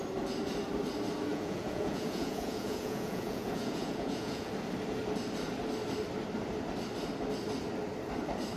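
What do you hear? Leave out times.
Keisei 3700-series electric commuter train pulling out past the platform, gathering speed, with a regular clatter of its wheels over the rail joints and a steady whine.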